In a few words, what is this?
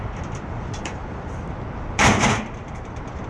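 handling noise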